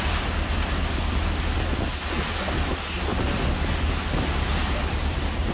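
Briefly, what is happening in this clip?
Wind buffeting the microphone over the wash of choppy water.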